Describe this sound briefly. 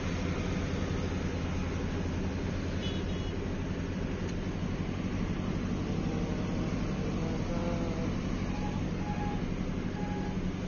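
Eicher truck's diesel engine running steadily as the loaded truck drives, heard from inside the cab with road and wind noise.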